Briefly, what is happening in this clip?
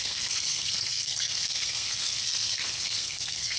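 Liwalo frying in hot oil in an aluminium wok: a steady sizzle with fine crackling.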